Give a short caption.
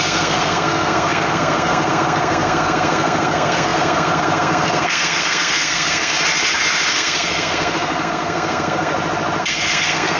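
Steel rebar shearing line running: a steady machine hum with a hiss over it, shifting pitch a couple of times, broken by a few sharp metallic knocks as the bars are cut and handled.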